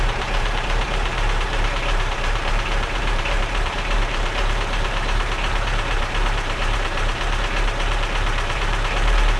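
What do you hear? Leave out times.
A jump-start donor car idles quietly.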